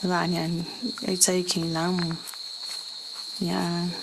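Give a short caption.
A woman speaking in short phrases, over a steady high-pitched buzz of insects that goes on under and between her words.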